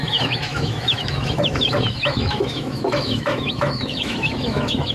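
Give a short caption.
A flock of young chickens peeping constantly, a dense stream of short, falling chirps.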